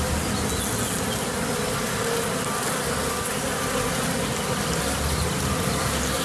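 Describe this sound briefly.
Many honeybees buzzing steadily, a continuous hum from bees crowding the open comb.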